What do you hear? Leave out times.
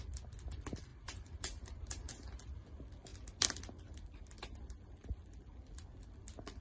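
Wood fire crackling, with irregular sharp pops and snaps over a low steady rumble of flames, mixed with light clinks of metal skewers being handled as chicken is threaded onto them.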